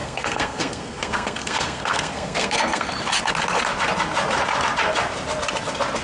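Several quail dustbathing in a plastic tray of sand: an irregular patter of scratching, pecking and flicked sand on the plastic, busiest in the middle.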